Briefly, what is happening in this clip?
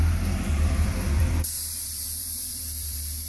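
The Chevrolet 350 small-block V8 of a 1966 Ford F100 rat rod, running with a deep exhaust rumble that grows louder as the truck drives up and pulls alongside.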